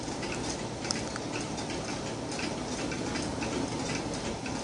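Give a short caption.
Carved wooden weight-driven cuckoo clock ticking: a faint, steady, even tick-tock of its pendulum escapement.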